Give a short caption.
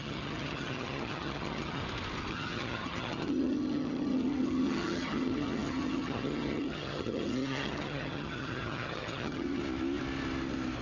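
KTM 300 TPI two-stroke single-cylinder dirt bike engine under a rider, the throttle opened in about six strong bursts with the pitch wavering up and down, dropping back to a rougher, lower running between them.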